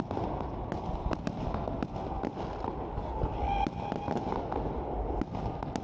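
Aerial fireworks shells bursting in the sky, many sharp bangs and crackles in quick, irregular succession over a continuous low rumble.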